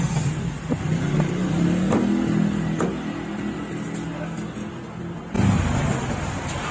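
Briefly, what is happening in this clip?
A large knife chopping through rosy snapper into steaks on a wooden chopping block.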